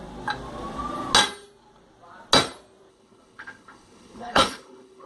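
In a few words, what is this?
hammer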